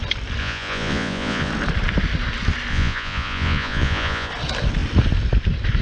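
Mountain bike rolling fast over dry, loose dirt singletrack. The knobby tyres hiss and crunch on the soil, while the bike and camera mount rattle and knock over the bumps, with wind buffeting the microphone.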